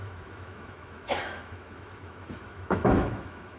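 A person coughing twice in a hushed arena: one cough a little under one and a half seconds in, then a louder double cough near the end.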